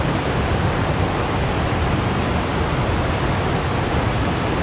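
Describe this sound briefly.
Steady rush of a creek's small waterfall cascading over stepped rock ledges.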